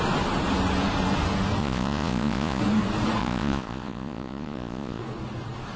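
Car engine and road noise heard from inside the cabin while driving through a road tunnel, a steady hum under a loud rush. The noise drops abruptly about three and a half seconds in and carries on quieter.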